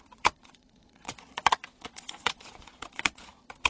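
Advent calendar doors of a safety-eye advent box being popped open by hand one after another, making a quick, irregular string of sharp clicks and cracks.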